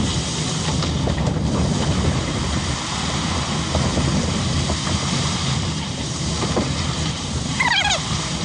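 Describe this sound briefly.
Jeep Grand Cherokee driving through shallow water on a tunnel floor: a steady rush of tyre and water noise with the engine underneath.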